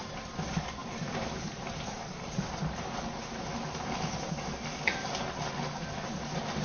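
Beef strips cooking in their own released juices in a metal pot, a steady sizzle and bubble, stirred with a wooden spoon that clicks against the pot a few times.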